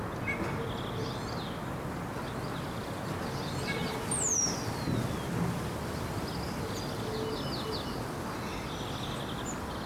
The Drive
Bright sunshine dazzles and
out of the wind
warms
Blue tits explore the nest box
that hangs in the elder
Bang thud tinkle
builders come and go
and windchimes